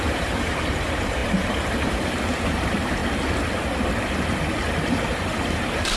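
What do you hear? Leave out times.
Mountain river flowing as a steady, even rush of water.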